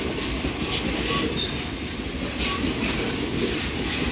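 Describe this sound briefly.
Long freight train of tank cars rolling past on broad-gauge track: a steady rumble of wheels on rail with the clickety-clack of wheels crossing rail joints, and a few short squeals from the wheels now and then.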